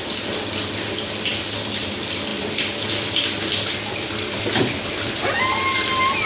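Bathtub faucet running steadily. From about five and a half seconds in, a high wavering squeal with several pitches joins it and bends downward.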